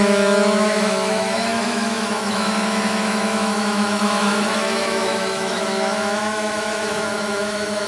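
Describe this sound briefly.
Multirotor drone's electric motors and propellers hovering: a steady buzzing hum made of several pitches that waver slightly as the motors adjust.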